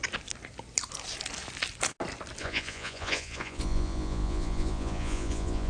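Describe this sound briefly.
Close-miked eating sounds: crunchy bites and chewing of a burrito eaten with Flamin' Hot Cheetos.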